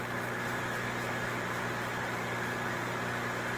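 Steady hum of running electrical equipment: a low electrical buzz under an even fan-like hiss, unchanging throughout.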